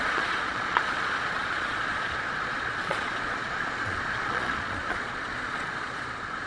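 Rushing whitewater around an open canoe, gradually easing as the rapid runs out into calmer water, with a few sharp knocks scattered through it.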